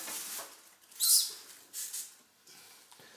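Short squeaks and a quick scraping rustle from hands handling the packing protection on a wooden bass drum shell and its hoop.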